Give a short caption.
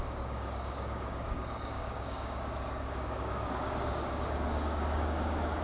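Class 43 HST power car's MTU V16 diesel engine idling.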